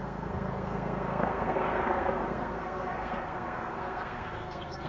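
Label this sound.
engine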